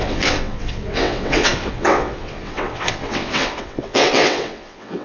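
Airsoft gunfire: irregular sharp clacks and cracks of shots and pellets striking, the loudest about half a second, two seconds and a little over four seconds in, dying down near the end.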